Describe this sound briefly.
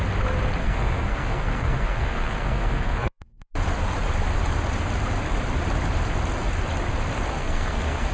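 Steady rushing of a flowing stream.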